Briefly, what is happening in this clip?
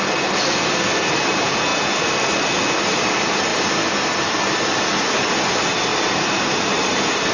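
UV LED flatbed printer running.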